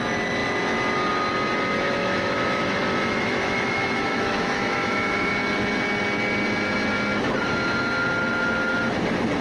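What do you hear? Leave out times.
MINI Challenge race car engine heard from inside the cockpit at racing speed.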